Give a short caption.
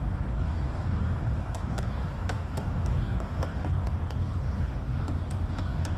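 Black woodpecker chiselling into a tree trunk: separate sharp knocks of its bill on the wood, coming in irregular runs of several blows with pauses between, not a fast drumming roll.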